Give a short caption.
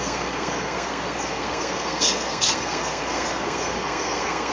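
Steady rush of flowing stream water under many short, high bird chirps.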